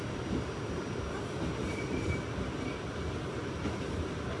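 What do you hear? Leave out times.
R46 subway train running along the track between stations: a steady, unbroken rolling noise of wheels and motors, heaviest at the low end, with a few faint short high squeaks.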